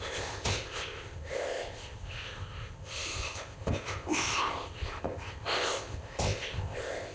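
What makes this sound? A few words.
breathing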